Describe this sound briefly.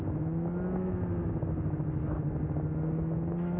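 Snowmobile engine running while under way, its pitch rising and falling again and again as the throttle is eased and opened, over a steady rushing noise from the ride.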